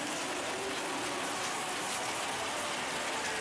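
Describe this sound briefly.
Crazy Mouse spinning steel coaster running: a continuous mechanical clatter and ratcheting of the cars, lift chain and anti-rollback on the track.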